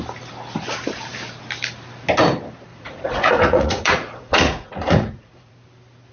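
A run of sharp knocks and thumps off camera, the last two about half a second apart, then near silence.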